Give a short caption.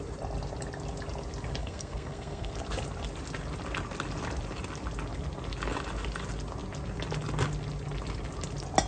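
Tomato and milk sauce bubbling at a simmer in a small covered pot, with eggs cooking in it: a steady crackle of many small pops.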